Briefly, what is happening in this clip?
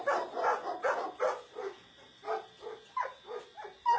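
Many caged dogs barking over one another in rapid, overlapping barks.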